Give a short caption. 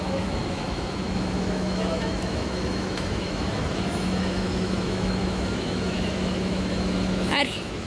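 Gautrain electric train pulling into an underground station. Its motor whine falls in pitch as it slows.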